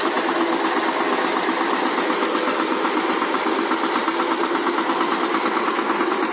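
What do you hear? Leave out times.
Walk-behind power tiller's single-cylinder diesel engine running steadily as the machine is driven along.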